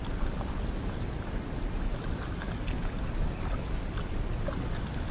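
Kayak paddling: the paddle blades swishing through the water and dripping, with small splashes and ticks, over a low steady rumble.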